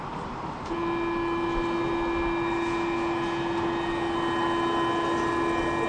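Metro train's door-closing warning: a steady tone with several overtones starts about half a second in and holds for over five seconds, then the sliding doors knock shut near the end.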